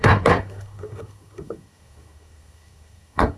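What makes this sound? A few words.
chisel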